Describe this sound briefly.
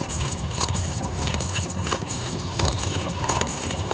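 Model steam beam engine running under steam.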